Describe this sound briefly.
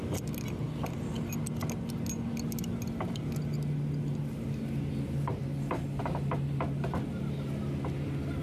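Irregular metallic clinks and taps of hand tools against a heavy truck's wheel and its nuts, coming in small clusters, over a steady low hum.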